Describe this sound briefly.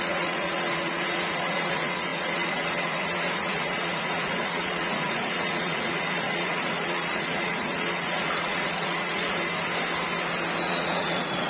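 A fully automatic 200 ml blow molding machine running: a loud, steady mechanical whine over hiss, with several high tones held at an even pitch.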